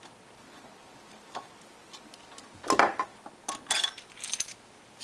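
Sharp metal clinks and knocks from a steel three-jaw gear puller and a freshly pulled ball bearing being handled, several with a short high ring. They start about three seconds in and come in quick clusters.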